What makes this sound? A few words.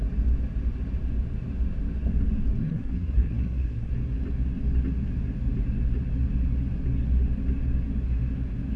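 car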